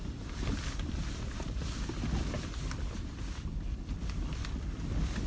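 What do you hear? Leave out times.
Lexus GX cabin noise while driving over a rough dirt forest road.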